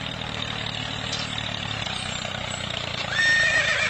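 Tractor engine running steadily at a low, even pitch. About three seconds in, a higher wavering tone joins over it.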